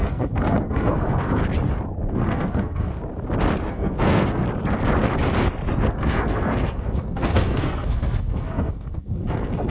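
Strong gusting wind buffeting the microphone, loud and rising and falling gust by gust.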